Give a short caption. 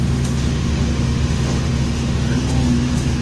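City bus engine idling at a stop, a steady low hum heard from inside the cabin.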